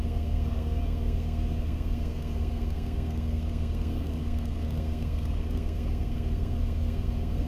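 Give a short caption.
Car engine running steadily at about 2,300 rpm, held on the gas above idle to load-test the alternator, heard from inside the cabin as an even, unchanging drone.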